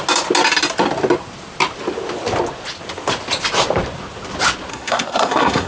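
Kitchenware clattering: knocks and clinks as a frying pan is handled on a gas stove and a Calphalon glass lid is lifted and set down onto the pan, the last knocks coming near the end.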